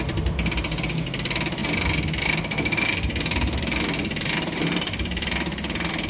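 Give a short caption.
Howard Miller grandfather clock being wound with its hand crank: the winding ratchet clicks in a steady rhythm as a brass-cased weight is drawn up on its cable.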